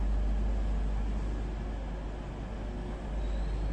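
Railway station ambience under a large trainshed: a steady low rumble beneath an even wash of background noise, dipping slightly and picking up again near the end.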